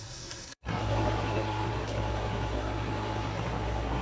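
A steady low mechanical hum of a running machine, with a few steady tones in it, starting abruptly about a second in.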